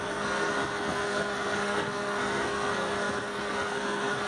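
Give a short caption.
A 1.7-litre car engine running steadily and cold, with its thermostat removed and its water pump circulating coolant: an even engine hum with a constant whine in it.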